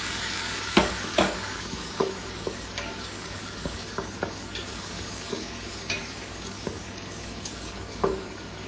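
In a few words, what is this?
frying onion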